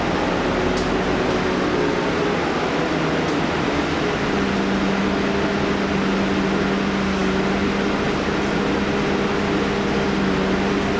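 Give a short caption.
Scania K310UD double-decker bus under way, heard from the upper deck: its DC9 diesel engine and ZF Ecomat automatic drivetrain drone steadily.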